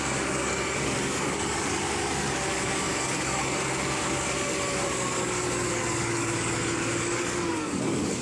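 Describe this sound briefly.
Farm tractor's diesel engine running hard under heavy load, pulling a trailer out of deep mud, its pitch wavering slightly as it strains.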